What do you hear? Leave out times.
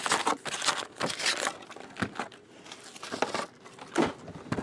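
Plastic shrink-wrap crinkling and a cardboard card box being torn open by hand, with irregular rips and rustles as the foil packs are pulled out and stacked.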